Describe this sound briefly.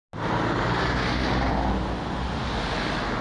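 Road traffic.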